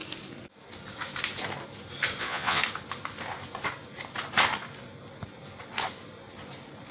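Paper rustling: a textbook's pages being flipped, followed by scattered short rustles and scrapes, a few of them sharper and louder, about four and a half and six seconds in.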